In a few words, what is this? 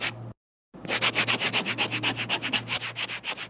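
rubbing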